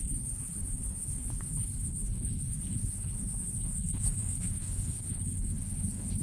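Insects droning steadily at a high pitch, with a low rumble underneath and a few faint light ticks.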